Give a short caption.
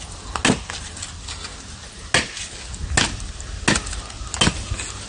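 Firewood being chopped with a hand-held chopper blade.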